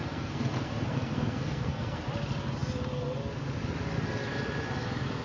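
Street ambience: a steady low motor hum, like nearby traffic or an idling engine, with faint voices in the background.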